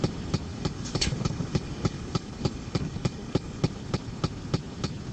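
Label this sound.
stylus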